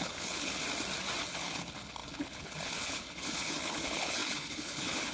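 Liquid nitrogen boiling with a hiss as a plastic bag is pressed down into it by hand, the bag crinkling. The hiss swells and fades several times.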